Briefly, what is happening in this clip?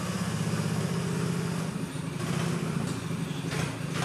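Small engine of a home-built front-wheel-drive motorcycle running and being revved in short bursts.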